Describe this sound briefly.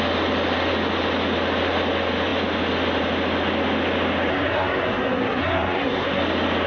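Borewell rig blowing water out of the bore with compressed air: a loud, steady rush of air and spraying water over the constant low drone of the rig's engine and compressor.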